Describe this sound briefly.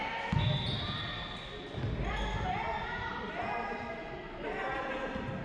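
Indoor volleyball being played: sharp hits of the ball and thuds on the hardwood court, with players' voices and calls echoing around the gym throughout.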